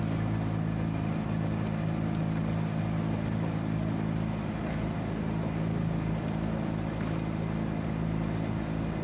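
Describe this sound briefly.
Outboard motor of a coaching launch running steadily, heard from on board as a constant engine hum.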